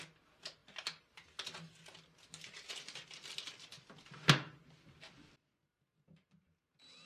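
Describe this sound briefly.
Cordless drill boring a new knob hole through a painted wooden cabinet door.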